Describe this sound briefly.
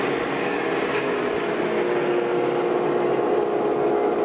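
Metal lathe running steadily, its gears and spindle whining while a cutting tool turns a thick steel plate disc.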